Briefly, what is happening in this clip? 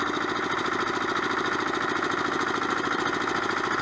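Engine of an Agria 1900 two-wheel tractor running steadily with a fast, even beat.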